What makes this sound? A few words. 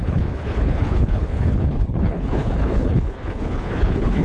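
wind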